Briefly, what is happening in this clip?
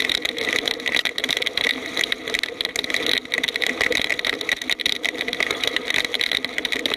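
Heavy rain falling steadily: a dense, unbroken hiss of countless drops.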